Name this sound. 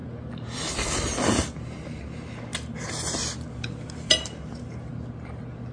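chopsticks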